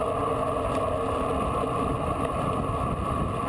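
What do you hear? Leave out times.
Steady rush of wind on the microphone of a bike-mounted camera during a fast bicycle descent.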